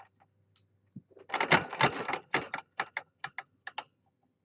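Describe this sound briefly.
Cats brushing and bumping against the floor camera right by the microphone.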